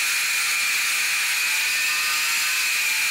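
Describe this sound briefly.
Handheld rotary tool spinning a brass wire wheel brush at high speed as a small brass lighter part is held against it: a loud, steady high-pitched whine whose pitch wavers and shifts as the part presses on the wheel.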